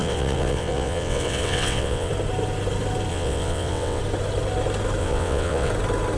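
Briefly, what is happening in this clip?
Bench pillar drill running with a steady hum, its bit boring down into a small block of wood.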